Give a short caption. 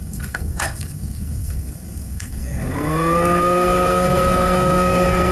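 Plastic handling knocks and a sharp click.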